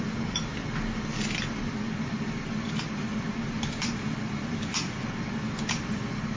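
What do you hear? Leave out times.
Kitchen scissors cutting napa cabbage kimchi: a run of sharp, irregular snips.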